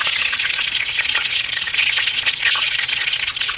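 Hot cooking oil sizzling and crackling steadily in a cast iron skillet, with bits of leftover batter frying in it.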